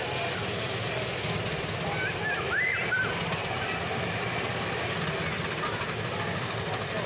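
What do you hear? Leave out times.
Small engine of a child-sized antique-style ride car running steadily with a low rumble as the car drives past, with background voices.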